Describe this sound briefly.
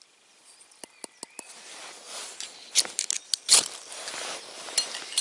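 Ferrocerium rod struck again and again to throw sparks onto fuel in a small steel army stove.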